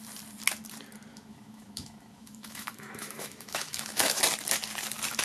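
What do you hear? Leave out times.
Plastic shrink-wrap foil being peeled and crumpled off a CD jewel case.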